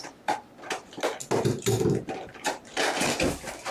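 A cardboard hockey card hobby box being handled and opened by hand: irregular crinkles, rustles and small clicks from its packaging and flaps, coming in clusters.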